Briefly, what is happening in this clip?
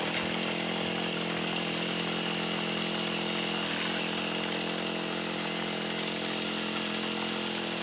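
Small engine of a walk-behind rice binder running steadily.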